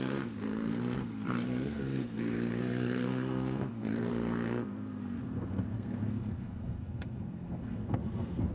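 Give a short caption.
Polaris Outlaw 525 quad's single-cylinder four-stroke engine revving hard on a dirt track.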